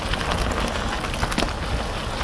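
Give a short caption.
Bicycle tyres rolling over a dirt track covered in dry fallen leaves: a steady crackle and rustle of leaves under the wheels, with a constant low rumble underneath.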